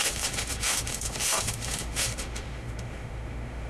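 Foil wrapper of an Upper Deck Ultimate Collection hockey card pack crinkling as it is torn open by hand, a handful of short crackles in the first two seconds, then quieter.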